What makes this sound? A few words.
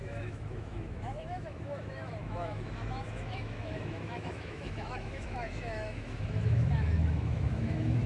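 car engine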